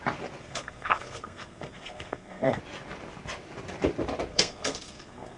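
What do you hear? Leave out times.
Small puppy playing with a toy on a bed: scattered soft taps and rustles of paws and toy on the quilt.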